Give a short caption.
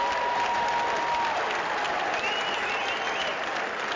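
Ballpark crowd cheering and applauding a hit, with many voices shouting over the clapping.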